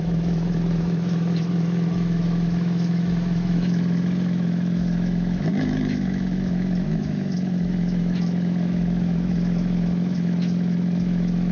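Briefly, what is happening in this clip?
Porsche 911 GT3's naturally aspirated flat-six engine idling steadily.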